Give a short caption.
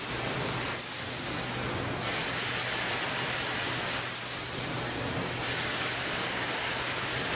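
Automatic bag-packaging machine line running: a steady low machine hum.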